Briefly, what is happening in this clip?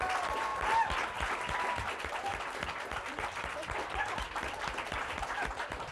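Audience applauding and clapping, slowly easing off.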